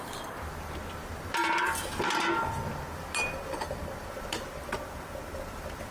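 Porcelain teapot and metal tea things clinking: two sharp ringing clinks about half a second apart, then a few lighter clicks and taps.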